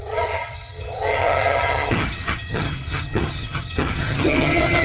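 Toy steam locomotive's train-whistle sound, sounding twice, then a rhythmic clatter of the train running with a low rumble, and another short whistle near the end.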